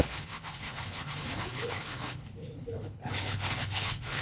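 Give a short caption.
Dishes being washed by hand: plastic and stainless steel vessels rubbed and scrubbed, with occasional knocks of steel pots against each other.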